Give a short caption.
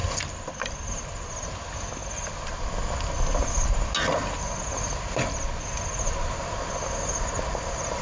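Metal ladle stirring chicken pieces in an aluminium soup pot, with scattered faint clinks and knocks of the ladle against the pot. Behind it, a faint steady high pulsing chirr of insects.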